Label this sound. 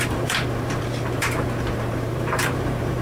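clothes dryer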